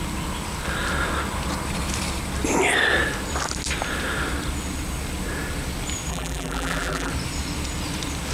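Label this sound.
outdoor ambience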